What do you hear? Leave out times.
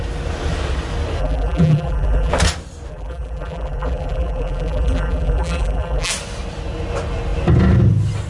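Semi truck idling.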